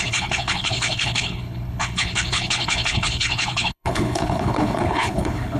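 A toothbrush scrubbing in quick, even scratchy strokes, about seven a second, in two runs. After a cut, a caique's beak makes scattered clicks and taps as it picks at a cord.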